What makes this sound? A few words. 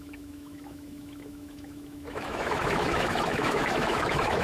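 water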